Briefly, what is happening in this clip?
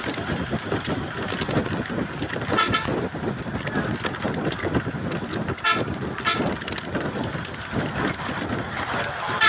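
Steady road and engine noise heard from inside a moving vehicle.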